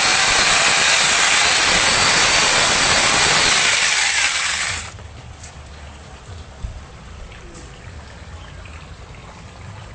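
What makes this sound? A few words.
chainsaw grinder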